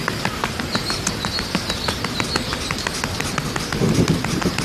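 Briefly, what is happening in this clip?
A hiker climbing timber trail steps.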